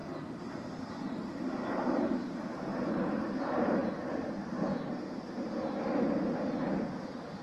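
Radio-controlled model airplane's electric motor and propeller buzzing in flight, swelling and fading repeatedly as the plane passes and turns.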